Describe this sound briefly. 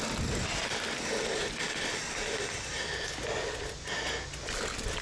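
GT Aggressor Pro mountain bike ridden along a dirt singletrack.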